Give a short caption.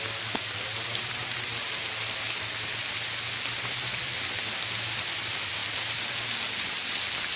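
Steady hiss of rain falling on open rice paddies.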